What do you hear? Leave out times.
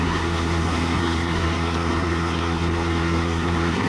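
Heavy diesel engine of earth-moving machinery running steadily.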